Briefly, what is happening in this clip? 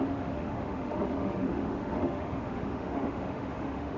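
Odakyu 3000-series electric train with fully enclosed traction motors running between stations, heard from inside the car: a steady rumble of wheels and running gear with a low, even hum.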